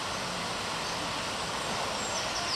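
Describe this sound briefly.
A small songbird singing.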